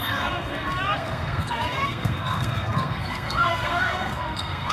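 Athletic shoes squeaking in short chirps on the sport-court floor as volleyball players move during a rally, over a steady hubbub of voices in a large hall.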